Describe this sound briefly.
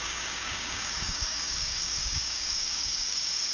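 Compressed air hissing steadily through the hose into a single-seater race car's air jacks as they lift the car.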